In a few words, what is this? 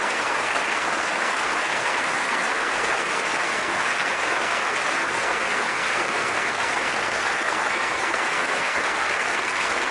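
applause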